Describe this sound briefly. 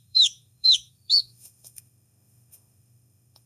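A hatching chick peeping from inside its pipped egg.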